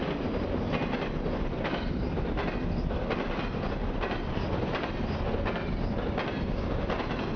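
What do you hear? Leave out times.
Double-stack intermodal container cars rolling past close by: a steady rumble of steel wheels on rail, with frequent clicking as wheels pass over rail joints.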